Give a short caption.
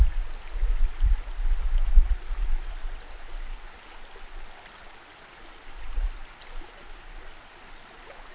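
Creek water moving past an underwater camera: a muffled low rumble that swells and fades in uneven surges, over a faint steady hiss.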